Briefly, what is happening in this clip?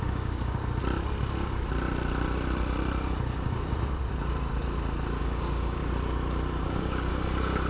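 Shineray Phoenix 50 cc scooter engine running under way in traffic.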